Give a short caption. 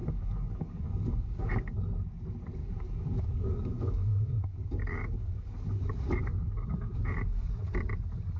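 Wind buffeting the microphone with water washing along the hulls of a small sailing catamaran underway, a steady low rush.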